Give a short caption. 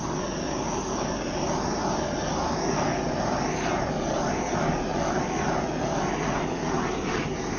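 Handheld torch: a few clicks.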